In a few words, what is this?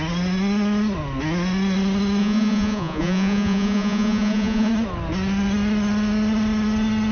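dirt bike engine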